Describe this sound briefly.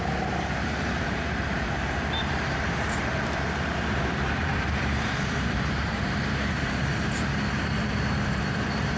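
Engine of an aircraft tow tractor running steadily as it pulls an Airbus A330, growing slowly louder as it draws closer.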